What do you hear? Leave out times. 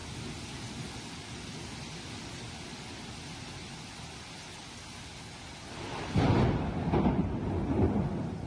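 Heavy tropical rain pouring steadily in a thunderstorm.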